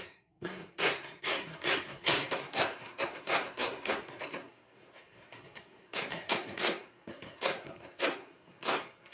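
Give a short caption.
A blade drawn over and over through thin 1/16-inch birch plywood, cutting out a part along a marked line.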